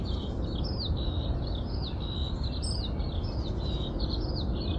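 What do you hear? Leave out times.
Garden songbirds singing.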